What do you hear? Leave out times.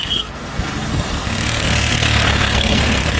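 Motor vehicles going past, each swelling and fading.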